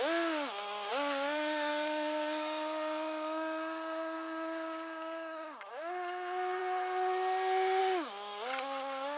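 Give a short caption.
Kioti CK3510SE compact tractor working a box blade back and forth over gravel, running with a steady whining drone.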